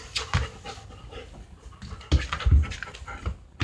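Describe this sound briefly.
German shepherd panting rapidly close to the microphone.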